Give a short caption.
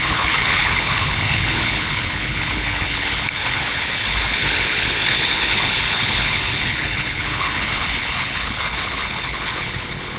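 Onboard sound of a sport motorcycle at speed on a track: heavy wind rush over the microphone over an engine held at fairly steady revs, its pitch drifting gently up and down.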